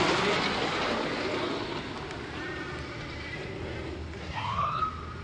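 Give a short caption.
Loud, steady rush of wind and traffic noise on a snowy street.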